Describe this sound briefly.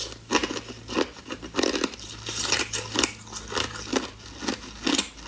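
Hard clear ice being bitten and chewed.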